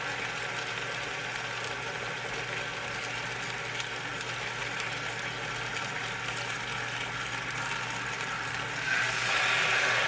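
Chicken breast sizzling in hot oil in a skillet, over a steady hum. About nine seconds in, the sizzle grows louder as a second breast is laid into the oil.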